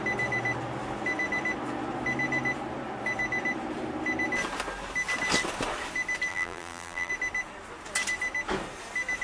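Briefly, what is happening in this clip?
Car's interior warning chime.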